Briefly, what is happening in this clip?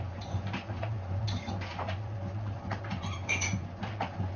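Miele WS 5405 front-loading washing machine tumbling its drum in the Cottons 20 main wash: a steady motor hum under a constant clatter of knocks and clinks from the load of a jacket and trainers.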